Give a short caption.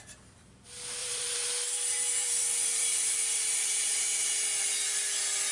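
Angle grinder with a cut-off wheel slicing through a sheet-metal case.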